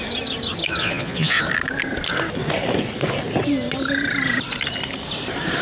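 Birds chirping, with sharp knocks of cooking utensils against a pot: one about half a second in and a sharper one about three and a half seconds in.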